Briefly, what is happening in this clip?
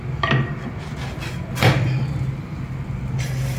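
A steady low hum in a quiet kitchen.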